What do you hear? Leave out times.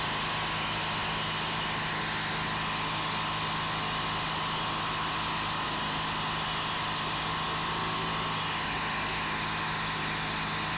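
Garden tractor engine running steadily while pulling a rear-mounted tiller through garden soil.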